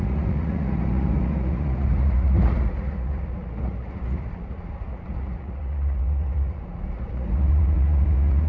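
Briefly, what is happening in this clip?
Hino Rainbow HR diesel city bus running, heard from inside the cabin: a steady low engine and road rumble with a shifting whine, briefly easing off a couple of times.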